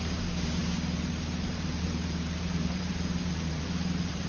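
Steady drone of a light single-engine airplane's piston engine and propeller at climb power, heard inside the cabin over a strong even hiss of airflow.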